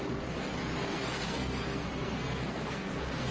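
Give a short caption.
A motor yacht's hull running through choppy water into a headwind: a steady rush of waves and bow spray with wind noise, over the even drone of the boat's engines.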